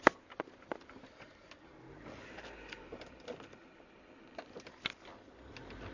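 Several sharp clicks and knocks inside a car, the loudest about a third of a second in and another pair about five seconds in, over faint background hiss.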